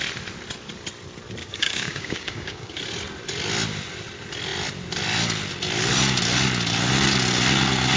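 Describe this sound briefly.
Paramotor engine and propeller.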